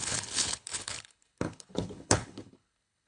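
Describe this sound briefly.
Clear plastic bag crinkling in several bursts as hands sort white plastic frame tubes inside it.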